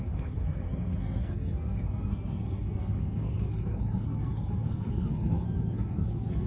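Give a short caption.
Outdoor ambience.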